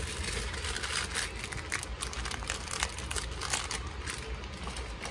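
Things being handled by hand on a workbench: irregular crinkly clicks and rustles, with a low steady hum underneath.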